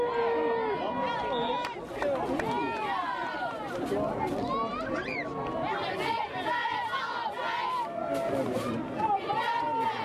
Muhlenberg College Hillel, West Chew Street, Allentown, PA, USA - Cheerleaders
Cheerleading at a game
14 November